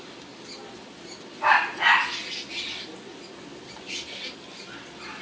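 A dog barking: two quick barks about one and a half seconds in, then two fainter ones about four seconds in.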